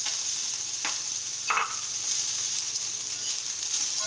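Steamed broccoli florets sizzling steadily in hot oil in a small kadai as they are stir-fried, with a few sharp clicks of a steel spoon against the pan.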